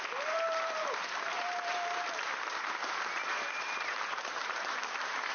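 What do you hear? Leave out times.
Audience applauding, with a few cheers and whistles heard above the clapping.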